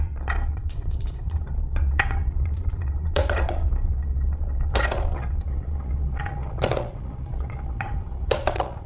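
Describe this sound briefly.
Marbles dropped onto a wooden marble-run track and rolling down a carved zigzag groove, clacking against the wood and each other.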